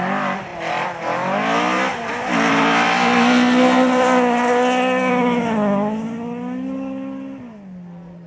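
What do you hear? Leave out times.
Rally cars driven hard on loose-surface stages, engines revving high and dropping back with gear changes and lifts.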